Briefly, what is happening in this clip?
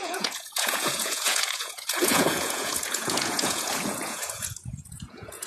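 Water splashing and sloshing as a dog wades and swims out into the lake, with small waves washing over a pebble shore.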